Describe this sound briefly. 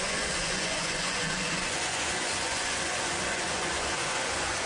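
Steady hiss of escaping steam from LNER J27 steam locomotive No. 65894.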